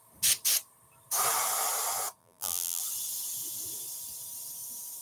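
Suction-feed dual-action airbrush spraying ink: three short puffs of air in the first second, then a hiss of spray. It stops briefly halfway, then runs on as a long spray that slowly tails off.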